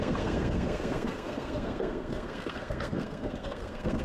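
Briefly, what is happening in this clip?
Mountain bike descending a rough dirt trail: tyres rolling over dirt and stones, with the bike rattling and knocking over bumps in quick, irregular hits.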